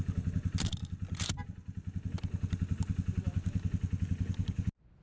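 A small vehicle engine running with a fast, even pulsing, with a couple of sharp clatters about half a second in. It cuts off suddenly near the end.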